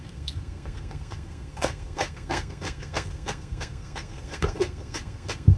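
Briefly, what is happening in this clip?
Close-up eating sounds.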